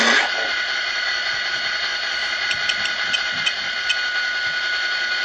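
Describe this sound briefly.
Small N scale model diesel locomotive running slowly, its motor giving a steady high whine.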